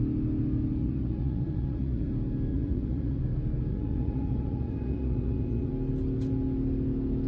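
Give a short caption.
Airbus A350-1000's Rolls-Royce Trent XWB jet engines heard from inside the cabin at high thrust during takeoff: a loud, steady rumble with a constant hum.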